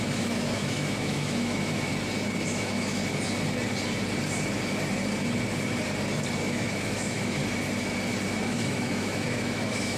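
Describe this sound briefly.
Steady mechanical hum and water noise of reef aquarium equipment, such as pumps and flow circulation, with a constant low drone and a thin high tone over it.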